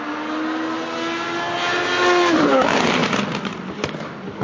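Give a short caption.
Rebellion R-13 LMP1's Gibson GL-458 4.5-litre V8 racing engine comes closer at full throttle, rising steadily in pitch and loudness.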